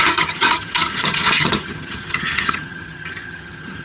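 Small plastic pulleys and gears clicking against each other and the silicone mat as they are picked through by hand, a quick run of light clicks that thins out about two seconds in.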